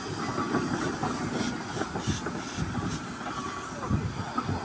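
Steam traction engine driving slowly past, its exhaust and motion beating in a steady rhythm, with hissing steam for about a second near the middle.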